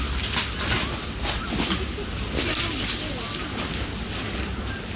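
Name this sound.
tent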